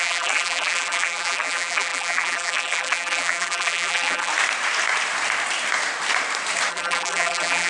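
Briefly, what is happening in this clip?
Audience applauding.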